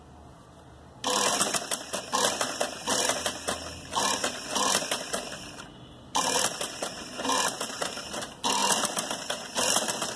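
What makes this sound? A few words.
sewing machine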